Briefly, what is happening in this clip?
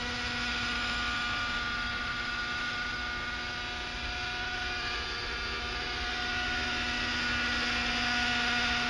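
Two-stroke glow (nitro) engine of an Align 600 radio-controlled helicopter running in flight: a steady high-pitched engine buzz whose pitch shifts a little a few times as the helicopter manoeuvres.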